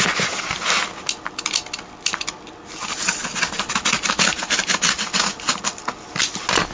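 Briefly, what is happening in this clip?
Knife cutting a hole through the fibrous felt of a car's engine-bay side cover: a long run of rapid crackling, scratchy strokes with a few short pauses.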